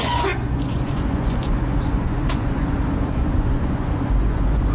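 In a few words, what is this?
retching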